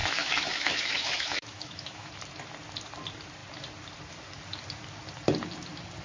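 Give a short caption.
Potato strips deep-frying in hot oil in a wok.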